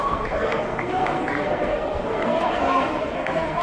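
Indistinct voices of several people talking in a sports hall, with a few faint knocks.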